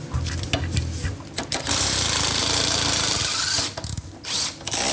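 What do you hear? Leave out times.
Cordless wrench driving a rusted strut-rod nut on a lower control arm, running in bursts.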